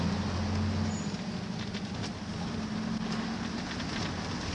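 AEC Regent III RT double-decker bus's diesel engine running under way, heard from inside the bus: a steady low engine note that shifts a little about a second in and again near the middle, with a few light rattles from the body.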